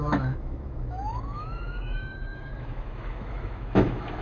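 An ambulance siren gives one rising wail about a second in, over steady low road rumble; about four seconds in comes a sharp, loud crash as a car hits the ambulance.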